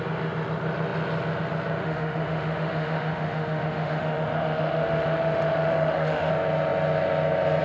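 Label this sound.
ultralight aircraft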